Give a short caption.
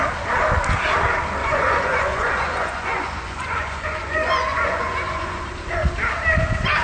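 Dogs yelping and barking in many short, high, excited calls, over and over.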